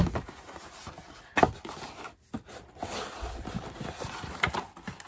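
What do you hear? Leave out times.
Flat cardboard box being handled, set down and slid on a wooden floor: irregular scraping and rustling with a few sharp knocks.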